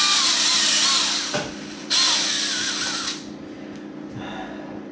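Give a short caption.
Cordless drill boring a hole through PVC pipe, its motor whine wavering in pitch under load.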